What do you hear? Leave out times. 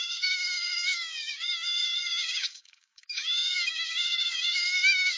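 Homemade wood lathe, driven by a washing machine's commutator motor, turning a wooden spindle as a hand chisel cuts into it: a high, wavering whine.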